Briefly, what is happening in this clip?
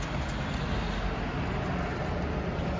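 Euro coins being fed into a ticket vending machine's coin slot, giving a few short clicks.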